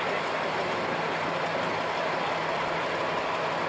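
Heavy rally truck's diesel engine idling steadily, a dense, even rumble with a rushing noise over it.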